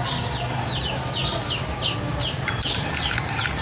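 Steady high-pitched chorus of crickets, with short falling chirps repeated a few times a second over it. A single sharp click comes near the three-second mark, with a few faint ticks after it, as the speargun is handled.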